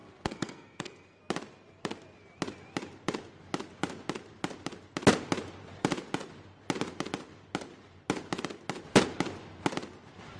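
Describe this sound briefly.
Fireworks display.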